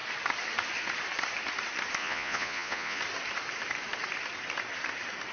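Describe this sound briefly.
A crowd applauding.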